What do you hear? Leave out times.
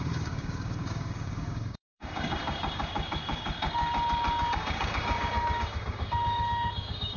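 Motorbikes and e-rickshaws running through a railway level crossing.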